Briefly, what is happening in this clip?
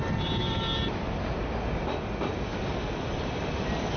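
Outdoor city ambience: a steady low rumble of traffic and rail vehicles.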